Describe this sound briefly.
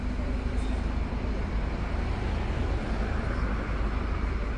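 Sightseeing bus driving through city traffic.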